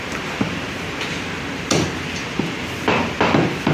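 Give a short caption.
Butcher's cleaver chopping bone-in mutton on a round wooden log block.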